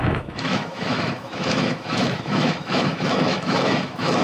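Plastic scraper rubbing along the whipped-frosting side of a cake as the turntable is turned, a rhythmic scraping of about two to three strokes a second that grows stronger about half a second in.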